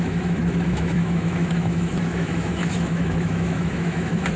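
Boat engine running with a steady low hum under wind and sea noise, with a couple of faint clicks about three and four and a half seconds in.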